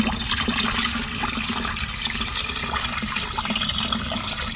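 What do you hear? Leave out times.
Rainwater running along a shallow stone-lined roadside gutter and into a storm drain grate.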